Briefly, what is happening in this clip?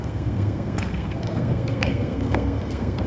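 Cat eating wet food from a plastic tub: soft chewing with scattered small clicks and smacks, over a steady background hiss.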